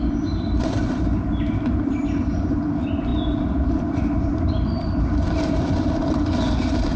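Eastern bluebird shifting and turning in its pine-needle nest inside a nest box, with scratchy rustles of the nest material, heaviest in the second half. A steady low rumble runs underneath, with faint short chirps of other birds.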